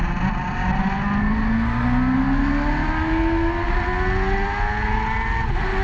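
Racing motorcycle engine heard from an onboard camera, accelerating hard out of a corner: the revs climb steadily, with an upshift about six seconds in. Heavy wind rumble lies under it.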